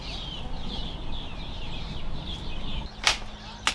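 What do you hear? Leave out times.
Chickens clucking, with many short, high, overlapping calls.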